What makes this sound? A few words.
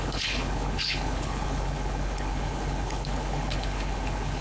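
laptop keyboard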